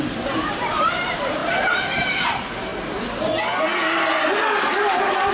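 Outdoor football-pitch sound: several voices shouting and calling over wind noise on the microphone. From about three and a half seconds in, excited shouting and cheering with sharp handclaps as players celebrate a goal.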